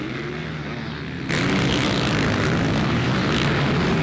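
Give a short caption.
Motocross bike engines revving hard, rising and falling in pitch as the riders work the throttle through the track.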